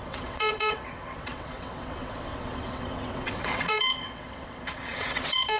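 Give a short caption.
Teknetics Alpha metal detector, mounted on a toy remote-control car, giving short high-pitched beeps in irregular clusters over a steady low whir. By the owner's account some of the beeps are false signals caused by interference from the car's radio control box, not metal.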